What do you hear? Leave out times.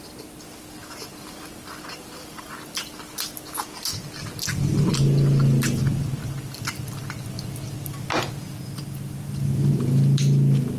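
Close-up chewing and biting of crispy fried pork and rice, with many small crunches and wet clicks.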